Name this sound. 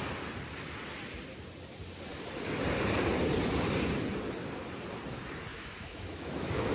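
ocean waves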